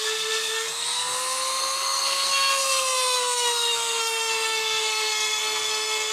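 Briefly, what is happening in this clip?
EzzDoo rotary tool's diamond bit whining at high speed as it grinds a chipped chainsaw cutter tooth.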